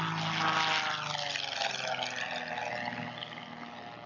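Velocity V-Twin twin-engine pusher canard passing low and climbing away: its two piston engines and propellers are loudest about a second in, then the pitch falls and the sound fades toward the end.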